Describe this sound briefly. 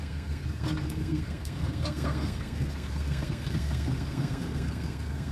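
Diesel engine of a backhoe loader running steadily as its rear bucket digs into a pile of concrete blocks.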